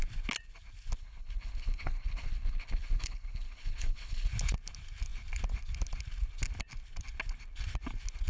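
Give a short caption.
A dog sprinting through woods, heard from a GoPro strapped to its back: a heavy, jolting low rumble with a dense run of irregular knocks and crackles from pounding paws, leaf litter and the jostled camera mount.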